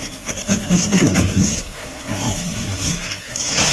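A hand stroking a green iguana's scaly skin: soft, irregular rubbing and scraping strokes.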